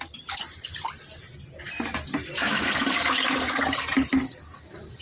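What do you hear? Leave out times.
Water splashing and pouring in irregular bursts as a plastic bowl scoops water from a concrete tank and tips it out.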